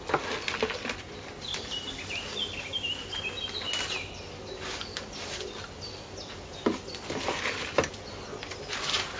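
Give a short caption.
Potting soil being scooped from a bag and tipped into a large plastic pot, with short scraping and rustling sounds throughout. A small bird chirps in the background.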